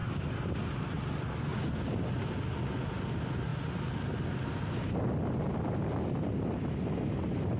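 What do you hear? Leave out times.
Motorcycle running steadily at road speed, its engine and the wind over the microphone making a continuous low rumble.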